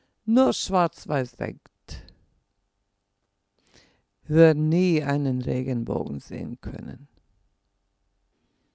Sound effects > Human sounds and actions
Regenbogen - German language
for free. Wer immer nur schwarz-weiss denkt, wird nie einen Regenbogen sehen. (This German language).
language, talk